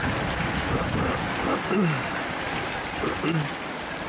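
A dense pack of racing bicycles passing close by: a steady hiss of tyres on tarmac and freewheels, with a few brief voices, easing slightly as the pack thins out.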